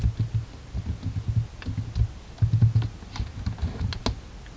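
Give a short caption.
Computer keyboard typing in irregular runs of keystrokes with short pauses between them, and a few sharper single clicks.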